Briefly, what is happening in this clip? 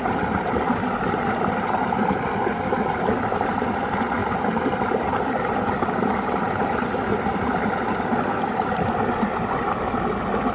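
Shallow stream running over rocks, a steady babbling of water.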